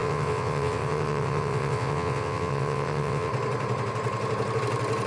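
Janome overlocker running at a steady speed, stitching a seam on stretch fabric: a fast, even rattle over a steady motor hum. The differential feed is set to about 1.5, so the fabric feeds through easily.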